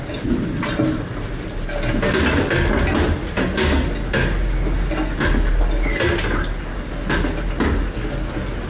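Mice scrabbling over a glass-tank trap and the drink cans on its rod: irregular clicks, taps and light knocks, busiest from about one and a half to four seconds in.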